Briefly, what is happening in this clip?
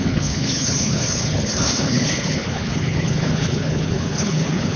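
Outdoor background noise: a steady low rumble like road traffic with indistinct voices mixed in, slowly growing louder.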